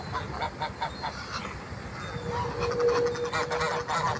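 Geese honking and gabbling in quick short calls, growing denser in the second half. A steady whistle-like tone is held for about two seconds in the middle.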